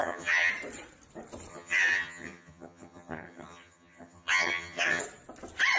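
A puppy barks about eight times, in short high barks, spaced out at first and then in a quicker run over the last few seconds.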